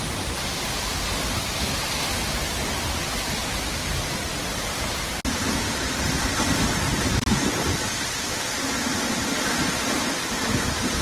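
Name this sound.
waterfall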